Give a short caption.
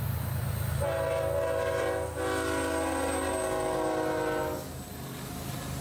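BNSF diesel locomotive's multi-chime air horn blowing long blasts as the train passes close by.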